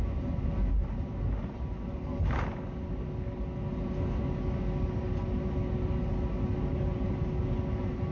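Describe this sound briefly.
Cabin noise of an Airbus A320-family airliner taxiing: the jet engines run at idle with a steady whine over a low rumble.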